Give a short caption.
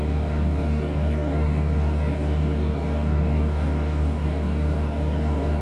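Cockpit noise of a Pipistrel Virus light aircraft in flight: its Rotax 912 four-cylinder engine and propeller running at a steady power setting, giving an even, unchanging drone with a strong low hum.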